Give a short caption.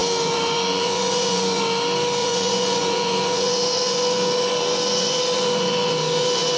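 Dynabrade pneumatic horizontal grinder with a 6-inch Type 1 aluminum oxide resin-bond straight grinding wheel.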